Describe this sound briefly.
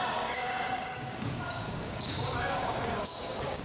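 A basketball bouncing on a hardwood court during play, with sneakers squeaking on the floor. The sound echoes through a large indoor sports hall.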